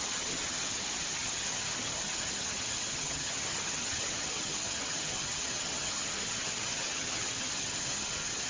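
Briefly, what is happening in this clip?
Lego Technic motor driving a plastic gear train of 12- and 36-tooth gears, giving a steady whirring hiss with a faint low hum underneath.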